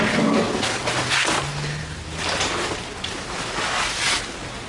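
Rustling and handling noises from a bag being rummaged through, with a sharp rustle about one and a half seconds in and a few softer rustles after it.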